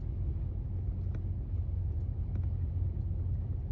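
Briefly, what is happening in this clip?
Steady low rumble of engine and tyre noise from a vehicle driving along the highway, heard from inside the cabin, with a faint steady hum over it.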